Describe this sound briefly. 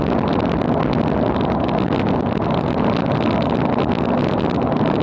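Wind rushing over an action camera's microphone on a road bike descending at 30 to nearly 40 mph: a steady roar with no breaks.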